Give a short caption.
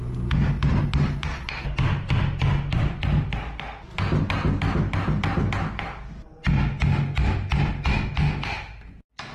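A mallet striking a carving chisel into a wooden block.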